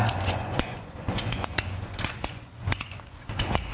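Scattered light metallic clicks and ticks from a Harley-Davidson Shovelhead's open primary chain and engine being turned slowly by hand to bring the piston up to top dead centre for timing, over a low steady hum.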